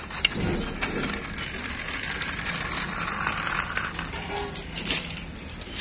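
Scattered light clicks and rustling over a faint steady hiss.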